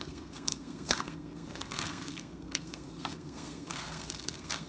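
Protective cover sheet peeled back from a diamond painting canvas's adhesive surface while the rolled canvas is handled: scattered crinkles, crackles and rustles, over a faint steady low hum.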